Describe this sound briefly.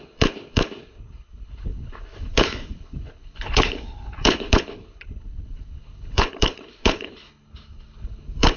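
Semi-automatic pistol fired in rapid strings, many sharp shots, often in quick pairs, broken by short pauses with the shuffle of movement between shooting positions.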